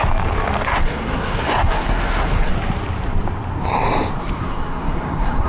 lots of office biz talk eaves drop
2 July 2018, 10:34